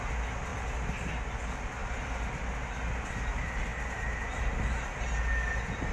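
Steady engine rumble and road noise heard inside the cab of a vehicle driving along a highway.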